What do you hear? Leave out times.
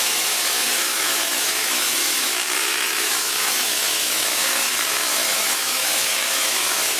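BTC50 table-top Tesla coil firing continuously.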